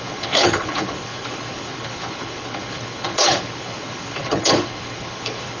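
Three sharp metal clicks as the lead screw shaft is worked into the keyed clutch dog of an Atlas 9-inch lathe's feed-reverse gearbox. The first comes about half a second in, the loudest about three and a half seconds in, and the last just after five seconds.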